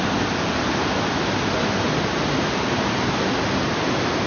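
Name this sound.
river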